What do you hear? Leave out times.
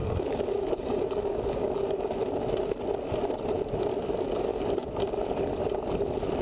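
Steady riding noise from a camera on a moving mountain bike: loud rushing from tyres and wind with a strong hum.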